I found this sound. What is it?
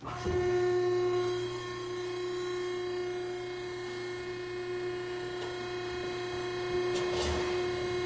Soundscapes > Indoors
recorded the baler with my iPhone again at work. Who knows, maybe I'll do a 4th. But only if it was super full and could give a more interesting sound than these 3.
box, cardboard, crushing